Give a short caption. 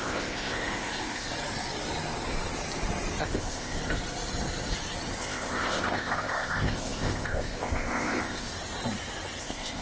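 High-pressure water spray from a car wash wand hissing steadily as it hits a 50cc scooter and the wet concrete floor.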